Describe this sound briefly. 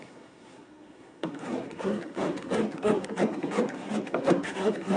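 Vinyl car decal and its transfer paper being worked by hand.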